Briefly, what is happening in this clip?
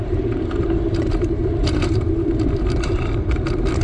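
Bicycle rolling along a concrete road, heard from a camera mounted on the bike: a steady rumble of wind and tyre noise with frequent clicks and rattles.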